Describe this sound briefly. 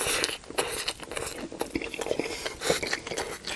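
Close-miked biting and chewing of a panko-crusted fried chicken sandwich with bacon on a toasted bun.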